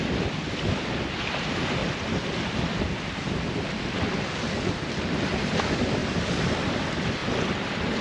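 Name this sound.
wind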